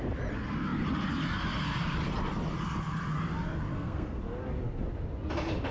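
Vekoma family coaster train rolling along its track, a steady low rumble of wheels. About five and a half seconds in, a rapid clattering starts.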